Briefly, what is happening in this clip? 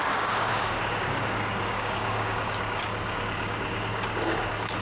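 Diesel engine of a wheeled excavator humming steadily at idle.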